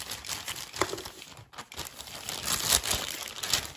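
Crinkling and rustling of plastic packaging being handled, with many small crackles and a sharper click about a second in.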